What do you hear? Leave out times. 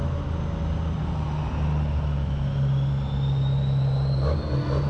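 Semi trucks' diesel engines running as the rigs pull away and drive past.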